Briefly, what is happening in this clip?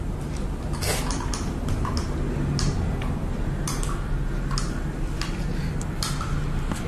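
Irregular small clicks and wet smacks from a baby gnawing on and handling a whole guava, over a steady low hum.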